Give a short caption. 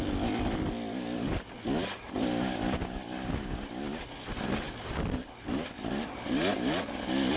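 KTM dirt bike engine heard on board, revving up and dropping back again and again as it is ridden hard over rough dirt trail, with knocks and rattles from the bike over the bumps.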